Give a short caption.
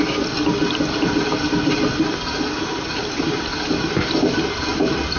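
Harley-Davidson flywheel assembly being rotated by hand between the centres of a truing stand.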